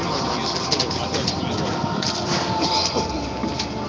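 Outdoor background of a steady low rumble with indistinct voices in the distance.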